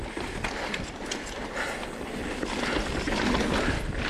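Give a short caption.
Mountain bike descending a dirt forest trail at speed: wind buffeting the action camera's microphone over the tyres rolling on dirt, with frequent knocks from the bike over bumps.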